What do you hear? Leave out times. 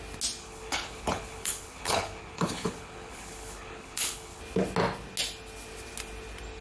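Chunks of a chocolate block snapped off and dropped into a plastic food-processor bowl onto Oreo biscuits: a string of sharp, irregular clicks and taps, about fifteen in all.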